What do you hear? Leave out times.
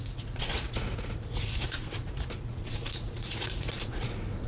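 Paper pages rustling and being turned by hand.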